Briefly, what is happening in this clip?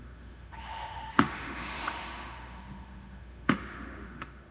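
A tennis ball smacking sharply in the hands or off the hard gym surfaces as it is thrown and caught.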